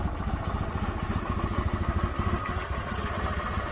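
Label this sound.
motorcycle engine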